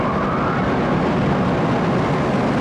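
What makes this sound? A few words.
freight train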